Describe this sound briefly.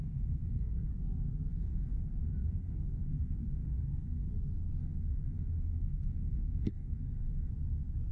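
Steady low rumble of a car driving, heard from inside the cabin: engine and tyre noise on the road.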